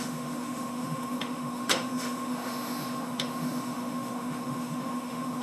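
Steady electric motor hum from the machine-shop machinery, with a few light metal clicks as a micrometer is worked against the freshly ground steel part. The sharpest click comes about two seconds in.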